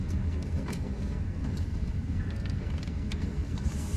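Steady low rumble inside a Boeing 737-800 passenger cabin before takeoff, with light clicks and rustling as a paper safety card is handled in the seatback pocket.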